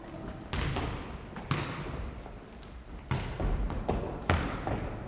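Futnet ball being kicked and bouncing on a wooden sports-hall floor: four sharp thuds, a second or so apart, each ringing on in the hall's echo.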